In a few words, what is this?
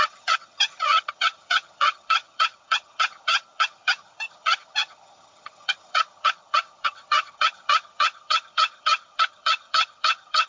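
turkey call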